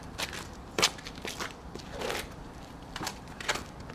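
Rally sounds on an asphalt court: a racket hitting the ball and the ball bouncing, heard as scattered sharp knocks, the clearest about a second in and another near the end, with sneakers scuffing on the asphalt between.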